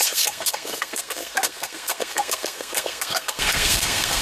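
Close-up mouth sounds of eating braised pig legs: lip smacking and chewing, a rapid irregular run of sharp wet clicks. About three and a half seconds in, a low rumble comes in under the smacking.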